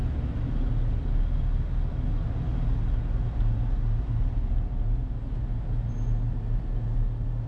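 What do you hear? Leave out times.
Steady low rumble from a moving bicycle: wind buffeting the GoPro microphone and tyres rolling on asphalt.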